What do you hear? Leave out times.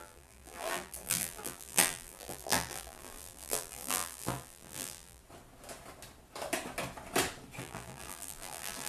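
Upper Deck hockey blaster box being handled and opened: irregular cardboard clicks, taps and short rustles of packs and cards.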